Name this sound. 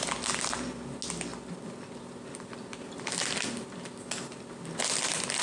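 snack wrapper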